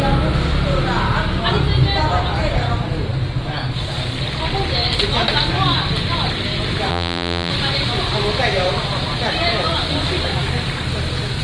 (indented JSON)
{
  "title": "本福村, Hsiao Liouciou Island - in front of the temple",
  "date": "2014-11-01 20:14:00",
  "description": "In the square in front of the temple, Fried chicken shop",
  "latitude": "22.35",
  "longitude": "120.38",
  "altitude": "12",
  "timezone": "Asia/Taipei"
}